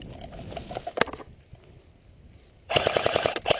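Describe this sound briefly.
Airsoft electric gun firing on full auto: about eight short bursts of rapid clicking shots.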